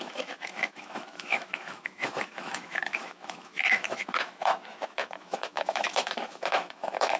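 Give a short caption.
Slate bar pieces coated in thick red clay paste being bitten and chewed close to a microphone.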